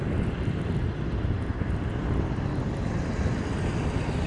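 Wind buffeting the microphone over a steady low rumble of idling truck engines, cutting off abruptly near the end.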